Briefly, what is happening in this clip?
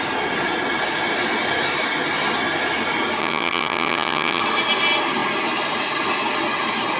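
Handheld gas-cartridge torch burning with a steady hiss as its flame heats an aluminium AC pipe fitting for brazing.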